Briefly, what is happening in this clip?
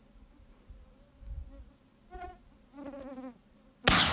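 Flying insects buzzing on and off.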